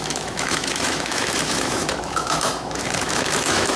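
Thin plastic lasagna packet crinkling, with irregular clicks of stiff dry lasagna sheets being pulled out of it.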